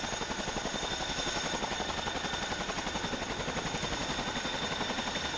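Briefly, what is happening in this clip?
Boeing CH-47F Chinook tandem-rotor helicopter running on the ground: rapid, steady rotor chop with a steady high whine from its twin turboshaft engines.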